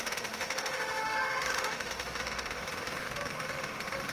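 Small engine on a homemade wooden-framed cart running with a fast, rough knocking beat.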